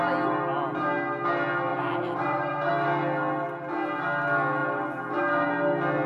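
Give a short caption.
Church bells ringing, several bells struck in quick succession so that their tones overlap and hang together.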